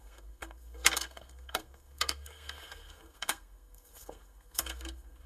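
Hard plastic clicks and taps from the 3D-printed pixl-latr prototype's parts being handled on a table: the slot-in legs are pulled out and the diffuser is lifted off the frame. There are about half a dozen sharp clicks at irregular intervals.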